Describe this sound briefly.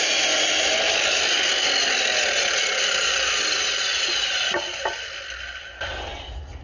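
DeWalt DWS780 12-inch sliding compound mitre saw whining up to speed and cutting through a 4x4 treated timber fence post.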